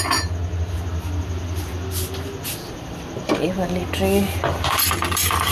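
Ceramic mugs knocking down onto a hard kitchen countertop, a few sharp clinks at the start, then a busier clatter of crockery about four and a half seconds in.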